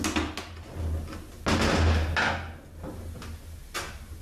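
Metal internal parts of an Aisin AW450-43LE automatic transmission clanking and scraping as they are worked loose and pulled from the case. There are a few sharp knocks, a louder scrape about two seconds in, and another knock near the end.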